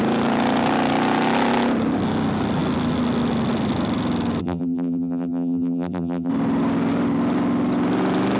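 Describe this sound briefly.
Vintage modified race car's engine at racing speed, heard from inside the cockpit.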